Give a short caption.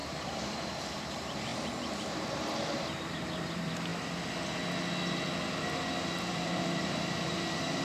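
Heavy truck engines running steadily, the engine note changing a few times.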